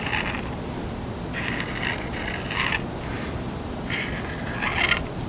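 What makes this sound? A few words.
paint pen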